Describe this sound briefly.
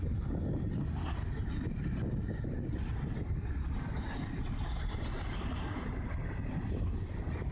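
Double-stack intermodal container train rolling past on well cars: a loud, steady rumble of steel wheels on the rails.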